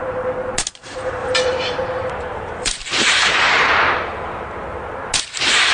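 Three rifle shots from a Primary Weapon Systems Mk109 in 300 Blackout, about two seconds apart, the last two each trailed by an echo rolling off the hillside that dies away over about a second.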